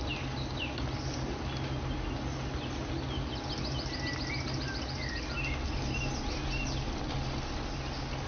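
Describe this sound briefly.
Outdoor nature ambience: scattered bird chirps.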